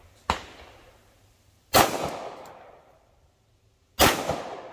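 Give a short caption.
Three 9mm CZ pistol shots, each a sharp crack with a decaying ring-out.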